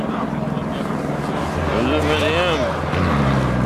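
Rally car engines on a snow stage: a steady engine note from a car that has just passed, then the next rally car's engine rising in pitch as it accelerates into the corner near the end.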